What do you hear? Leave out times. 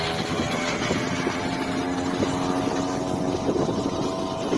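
A 5-horsepower outboard motor on an inflatable boat running at speed as the boat planes.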